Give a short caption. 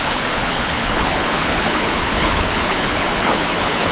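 Steady rushing of a small waterfall, with several sudden jumps in level.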